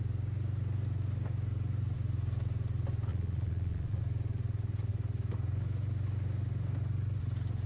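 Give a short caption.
Ranger utility vehicle's engine running steadily as it drives through tall weeds, a constant low drone.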